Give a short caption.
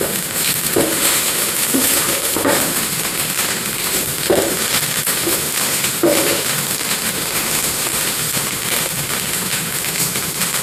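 Chili sauce sizzling in a frying pan while a wooden spatula stirs it through fried egg halves and vegetables, with occasional sharp knocks and scrapes of the spatula against the pan.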